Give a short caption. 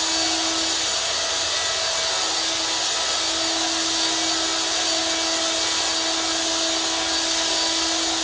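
Vacuum cleaner running steadily: a constant hiss of rushing air over a motor whine held at one pitch, with a low hum that wavers slightly in strength.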